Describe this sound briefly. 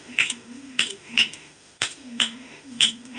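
A quick, irregular run of about ten sharp clicks.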